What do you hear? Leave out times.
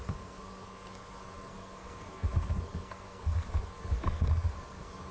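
Computer keyboard typing, picked up as dull low thumps in irregular bursts, over a steady electrical hum.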